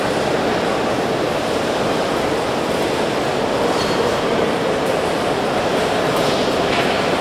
Ich stehe im Treppenhaus, oberhalb des Lichthofes.